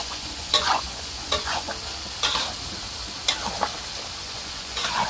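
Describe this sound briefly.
Metal spatula stirring and scraping around a large aluminium wok of coconut-milk vegetable stew.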